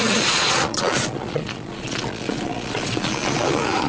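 A breathy, snorting laugh through the nose for about the first second, then quiet with a few faint clicks.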